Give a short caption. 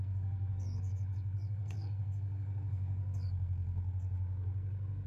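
Volvo EC55B mini excavator's diesel engine running steadily under load while it digs wet mud; the engine note swells and eases as the hydraulics work.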